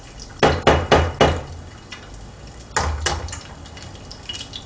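A raw egg knocked against the rim of a frying pan to crack it: four quick taps about half a second in, then two more near the three-second mark.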